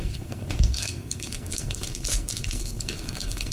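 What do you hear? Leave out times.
Foil wrapper of a 2014 Panini Prizm World Cup trading-card pack being torn open and crinkled by hand: a run of crackling tears.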